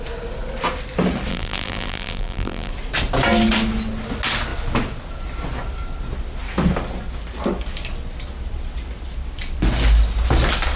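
Scattered knocks, clicks and rustling of small objects being handled on a workbench, with the sharpest click about four and a half seconds in, over a low steady hum.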